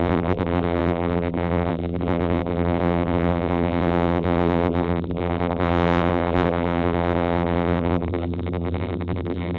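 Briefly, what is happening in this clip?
Electric motor of a foam HK Fox model glider whining steadily in flight, under heavy wind noise on the microphone.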